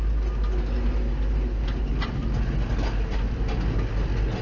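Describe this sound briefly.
Zetor 7745 tractor's four-cylinder diesel engine running as it drives, heard from inside the cab, with the cab and its fittings rattling.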